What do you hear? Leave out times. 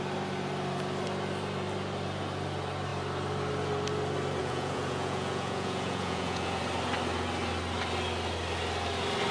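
Porsche 911 Turbo's flat-six engine idling steadily.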